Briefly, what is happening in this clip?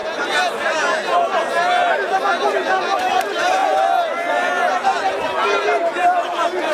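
Ringside crowd of spectators shouting and talking at once, a dense, unbroken din of many overlapping voices.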